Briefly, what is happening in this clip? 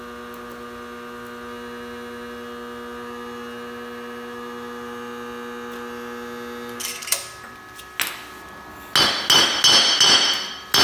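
Homemade 3 kW induction heater humming steadily, several tones at once, while it heats a steel bolt in its coil.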